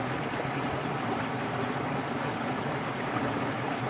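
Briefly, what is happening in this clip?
Steady sound of water running in a small irrigation channel.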